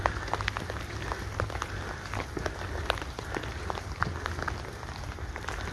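Light rain pattering: faint, irregular small ticks of drops, several a second, over a low steady rumble.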